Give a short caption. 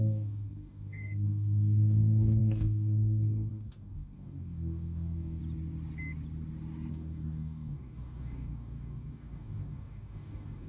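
Honda Accord 3.5-litre V6 with its muffler deleted.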